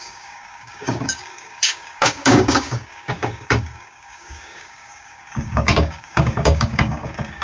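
Scattered clicks and knocks of hand tools being handled as a metal adjustable spanner is picked up and brought to a chrome bath tap. Heavier thuds and rubbing come in the last two seconds as it is fitted.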